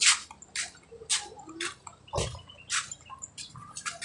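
Footsteps scuffing on wet concrete pavement, about two steps a second, with one heavier step about halfway through.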